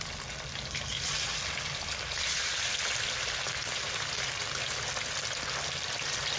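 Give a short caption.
Meat frying in hot oil in a wok: a steady sizzle, with a metal spatula scraping and turning the slices.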